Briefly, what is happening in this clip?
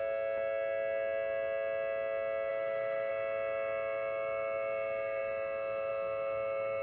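Federal Signal Thunderbolt civil defense siren with a 5/6-port chopper sounding the steady Short Alert signal.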